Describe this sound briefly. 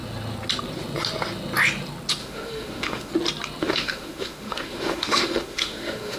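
Two people eating rice and pork by hand close to the microphone: chewing, with many short, irregular mouth clicks.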